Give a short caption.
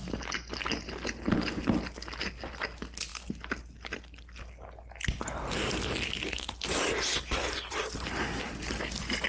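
Close-miked eating sounds of a person biting into and chewing a glazed roasted chicken drumstick.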